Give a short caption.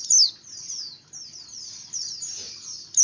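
A flock of white-eyes (pleci) twittering in a dense, unbroken stream of high chirps.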